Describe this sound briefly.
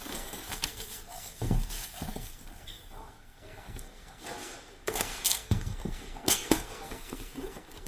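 A shrink-wrapped trading-card box being unwrapped and opened by hand: plastic wrap crinkling and tearing, with scattered sharp clicks and taps as the cardboard box and the card tin inside are handled.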